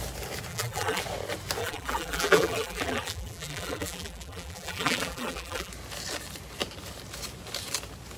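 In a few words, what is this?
plastic wrapping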